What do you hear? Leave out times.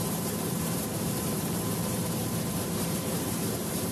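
Combine harvester running steadily while harvesting soybeans, heard from inside the cab: a constant engine and threshing-machinery drone with a few steady hums.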